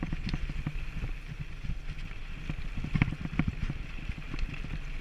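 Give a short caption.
Mountain bike riding over a bumpy dirt track, picked up by a handlebar-mounted camera: a steady rumble from the tyres and frame vibration, with irregular knocks and rattles as the bike jolts over ruts.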